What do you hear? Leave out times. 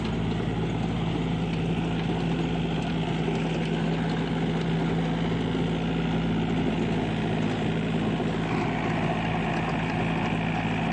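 36 hp John Deere tractor's diesel engine running steadily under load while a tractor-mounted 7-foot rotavator tills the soil.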